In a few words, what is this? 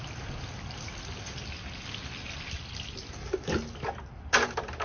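watering can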